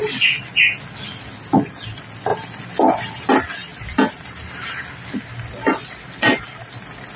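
Wooden spatula stirring shrimp in sauce in a frying pan, knocking and scraping against the pan in a dozen or so irregular taps, about one or two a second.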